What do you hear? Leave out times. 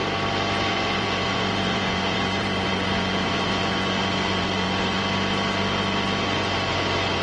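Small boat outboard motor running steadily at constant speed.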